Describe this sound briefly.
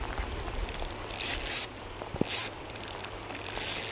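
KastKing Zephyr 1000 spinning reel's drag buzzing in four short runs as a hooked chinook salmon pulls line off against light 0.12 mm line.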